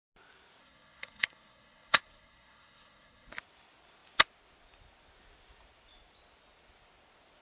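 Walking on a dry, leaf-littered forest trail: a few sharp snaps and clicks over a faint outdoor hiss, the loudest about one and a half and four seconds in.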